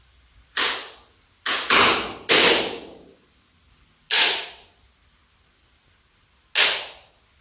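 Closed-cell spray foam insulation popping and cracking as it contracts and pulls away from a metal Quonset hut roof, leaving a gap between foam and metal. There are six sharp cracks at uneven intervals, each dying away within about half a second, and the loudest pair comes about one and a half seconds in.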